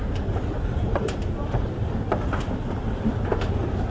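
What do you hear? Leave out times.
Steady low rumble of a busy Underground station, with a train running nearby. Scattered sharp clicks of footsteps come from a person climbing the stairs.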